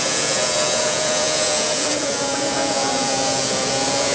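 Angle grinder cutting into the metal of a wrecked train cab, a steady buzzing whine whose pitch shifts partway through.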